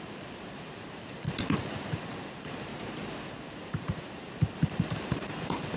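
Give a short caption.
Typing on a computer keyboard.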